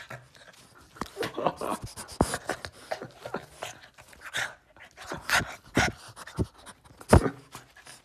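Boston terrier panting and fussing right at the microphone while it is handled, with scuffs and knocks from the phone being jostled. A sharp thump about seven seconds in is the loudest sound.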